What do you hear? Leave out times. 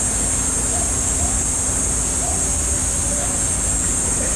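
Steady high-pitched drone of insects calling together, an even chorus that holds one pitch.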